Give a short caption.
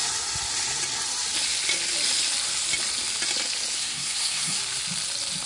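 Chunks of potato and taro sizzling loudly in hot oil in a metal karahi, freshly tipped in, while a metal spatula stirs them.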